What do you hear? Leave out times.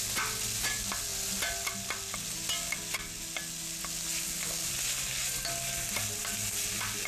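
Ground beef and diced onion sizzling in olive oil in an enamelled pot, stirred with a wooden spoon that gives many short taps and scrapes against the pot.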